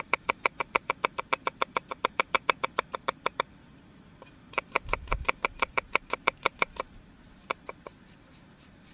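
Cleaver chopping garlic cloves on a round wooden chopping block: quick, even knocks about seven a second, a pause of about a second, then a second run and a few last strikes.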